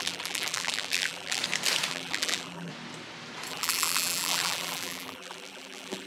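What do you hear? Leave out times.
A crinkly plastic snack pouch rustling as granola is poured out.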